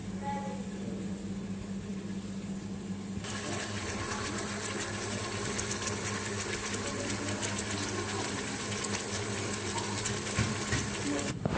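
Sliced onions sizzling and crackling in hot oil in a metal pot. The sizzle starts suddenly about a third of the way in and cuts off just before the end, with a steady low hum underneath.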